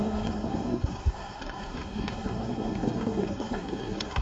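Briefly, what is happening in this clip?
Scuba diver's breathing heard underwater.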